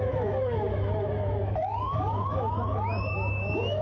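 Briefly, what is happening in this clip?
Sound-system siren effects swooping up and down again and again.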